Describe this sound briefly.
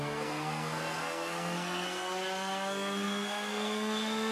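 Honda B20VTEC four-cylinder engine running on a chassis dyno.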